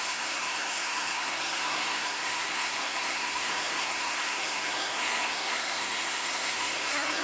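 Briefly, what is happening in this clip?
Hair dryer running steadily.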